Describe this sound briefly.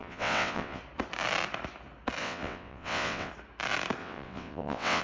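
Aerial fireworks going off in a rapid series.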